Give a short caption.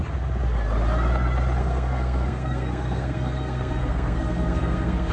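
Diesel engines of a dump truck and a crawler bulldozer running with a steady low rumble as the truck raises its bed to tip its load.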